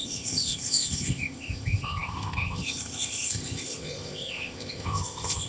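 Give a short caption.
Small birds chirping: many short, high calls scattered throughout, a few of them buzzy, over faint low knocks and rumble.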